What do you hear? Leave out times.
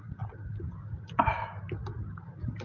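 Close-up eating sounds as two people eat rice and mutton curry by hand from steel plates: chewing and lip smacking, with fingers mixing rice against the metal plates. The result is a run of small, irregular clicks and ticks over a steady low hum.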